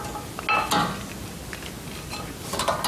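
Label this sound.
metal tools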